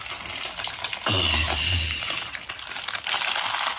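Plastic packaging bag rustling and crinkling as it is handled and pulled open with the teeth, with a short low sound about a second in.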